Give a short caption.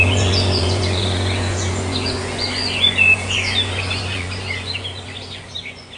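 Small birds chirping and twittering over a low steady drone, the whole track fading out gradually and ending just before the close.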